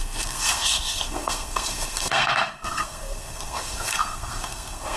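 Cardboard packaging being handled: a box lid lifted and the phone box slid out, with light scrapes, rustles and small taps. A sharper knock comes just past two seconds in.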